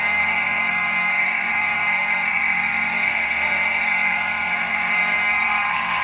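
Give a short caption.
Faraday 6226-HS mechanical vibrating fire alarm horn, a Harrington-rebranded horn strobe, sounding a continuous loud buzz. It is running off a battery, which the owner thinks keeps it from sounding as clean as usual.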